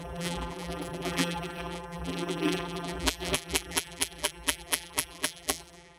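Rapid hammer blows on a steel driver seating a ball bearing in a cycloidal pinwheel reducer: about eleven sharp metallic strikes at roughly four a second, starting about halfway through and stopping shortly before the end.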